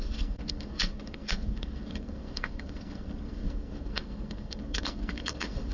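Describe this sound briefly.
Thin metal pry tool working apart the plastic frame and internals of a Nokia Lumia 620 phone: irregular sharp clicks and small scrapes as clips and parts come loose, a few at a time, with short pauses.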